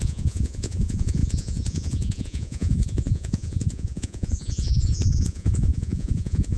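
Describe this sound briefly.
Wind buffeting and handling rumble on the microphone of a camera carried by a runner, with birds chirping now and then.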